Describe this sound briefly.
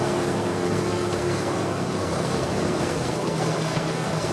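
An engine running steadily under a continuous rush of noise.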